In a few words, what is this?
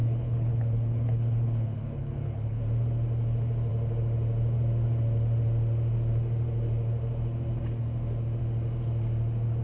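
car engine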